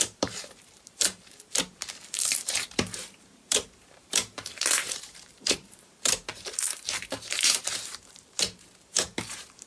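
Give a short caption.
Hands pressing and squishing glossy pink slime, which gives a quick run of sharp clicking pops.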